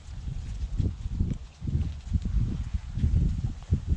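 Footsteps of a person walking across leaf-strewn grass, heard as a run of low thuds at walking pace, mixed with the rumble of a handheld camera being carried.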